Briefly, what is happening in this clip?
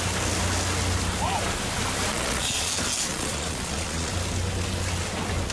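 Sport-fishing boat's engine running steadily under the rush of its wake water and wind on the microphone.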